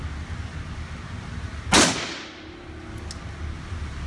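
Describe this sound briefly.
A 1944 Tula-made Nagant M1895 revolver firing 7.62×38mmR rounds slowly and one at a time.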